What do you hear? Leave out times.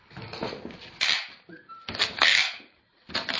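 Small paperback booklets being gathered up and knocked together in stacks on a plastic-covered table, a series of soft thuds and slaps.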